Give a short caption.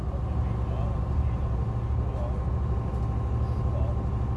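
Interior of a Bristol RELH coach under way.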